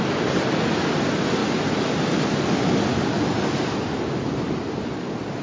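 Steady rushing wash of ocean surf.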